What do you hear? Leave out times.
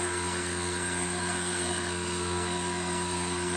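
Stone CNC machining center's spindle running a grinding tool along the edge of a stone countertop slab, with water coolant.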